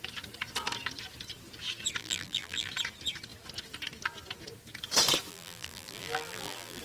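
Hot oil crackling in an iron kadai as battered rabbit pieces deep-fry over a wood fire, with small birds chirping. A short, louder noise comes about four and a half seconds in.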